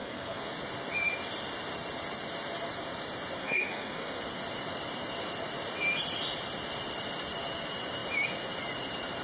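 Rainforest insects droning steadily at a high pitch, with a few short, faint bird chirps scattered through it and one light click about three and a half seconds in.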